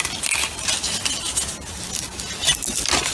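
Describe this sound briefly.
A strip of vinyl wrap film being handled and pressed down with the fingers: scattered faint crinkles and sharp clicks.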